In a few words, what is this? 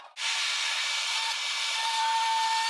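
router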